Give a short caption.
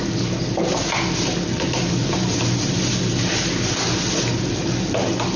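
Pork pieces simmering in sweet soy-sauce liquid in an aluminium wok: a steady sizzle over a low hum.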